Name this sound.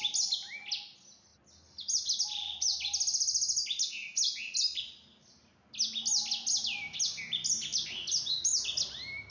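songbird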